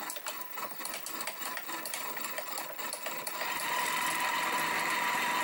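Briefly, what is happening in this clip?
Sieg SX2P mini mill with an end mill cutting across the port face of a Stuart S50 cylinder casting.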